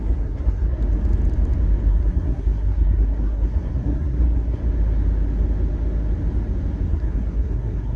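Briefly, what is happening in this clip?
Car driving at highway speed, heard from inside the cabin: a steady low road and engine rumble.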